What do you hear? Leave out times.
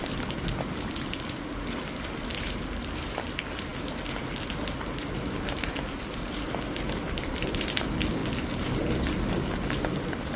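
Steady heavy rain pouring off a roof's edge and splashing, with many separate drop hits through the constant hiss.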